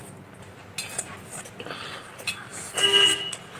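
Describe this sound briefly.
Mukbang eating sounds: chewing and the clicks and taps of utensils and dishes, irregular and close to the microphone.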